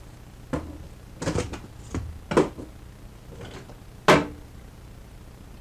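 A wooden block knocking on a thin sheet-metal box, about eight sharp taps. There is a quick triple near the start, and the two loudest come in the middle and about three and a half seconds in.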